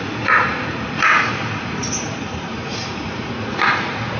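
Chef's knife slicing a red potato and knocking down onto a plastic cutting board: three sharp knocks, two close together in the first second and a half and one near the end.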